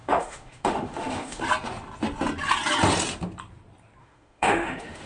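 A spoon clinking and scraping against a bowl, with close-up eating sounds, as a bowl of noodle soup is eaten: sharp clinks early on, a dense busy stretch in the middle, and a loud clatter about four seconds in.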